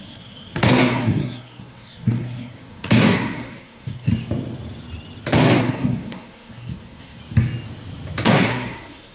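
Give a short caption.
Modern M30F-U electric, compressorless nail gun firing nails into a wooden beam, with its rubber nose pad removed so the nails drive in fully.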